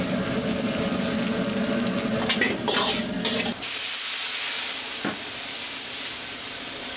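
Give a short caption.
Minced meat stir-frying in an iron wok: a metal ladle scraping and clicking against the wok over steady sizzling.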